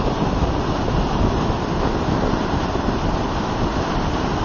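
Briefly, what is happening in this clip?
Ocean surf breaking and washing up the sand close by: a steady rushing noise of waves, with wind rumbling on the microphone.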